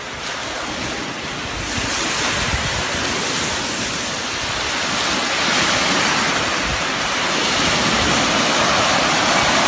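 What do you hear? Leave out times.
Sea surf breaking and washing up on a sandy beach, with wind buffeting the microphone.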